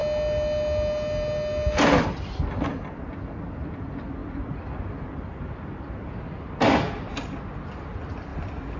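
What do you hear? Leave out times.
Electric hydraulic lift pump of a Jungheinrich ERC 214 pedestrian/ride-on stacker whining steadily as the forks are raised.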